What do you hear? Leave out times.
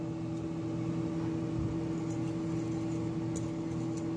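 A metal fork stirring and scraping through flour in a bowl.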